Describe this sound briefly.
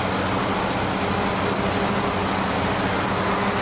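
Steady drone of construction machinery engines running, with a low, even hum beneath a noisy rush.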